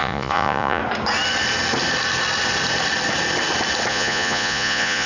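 Electric coffee grinder grinding a single dose of roasted beans on a fine setting. The motor starts about a second in, runs with a steady whine and cuts off near the end, after a few light clicks.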